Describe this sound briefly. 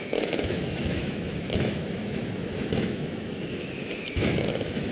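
Mascletà firecrackers going off.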